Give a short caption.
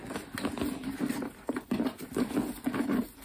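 Handling noise from a Louis Vuitton Neverfull MM coated-canvas tote: scratchy rustles and small clicks as its leather side laces are pulled through the hardware to cinch the sides.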